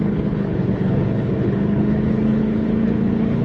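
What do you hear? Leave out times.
A Polaris General side-by-side's engine running steadily at low, even revs while climbing a rocky trail.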